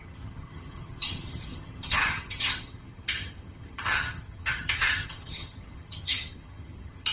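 Kitchen utensils and dishes being handled: about ten scattered clinks and clatters over a low steady hum.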